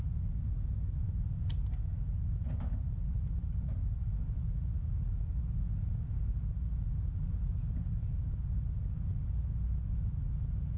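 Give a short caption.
Steady low rumble of a semi-truck's engine and road noise heard inside the cab.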